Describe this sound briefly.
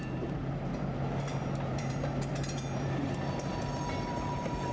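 EMD GP7u and GP9 diesel locomotives with 567 engines running past slowly, a steady engine drone under high, thin steel wheel squeal that comes and goes.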